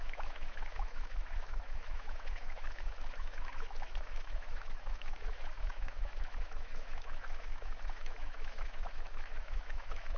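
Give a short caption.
Steady, loud rushing noise like running water, with a low hum that throbs rapidly underneath: the masking track of a subliminal-affirmation recording.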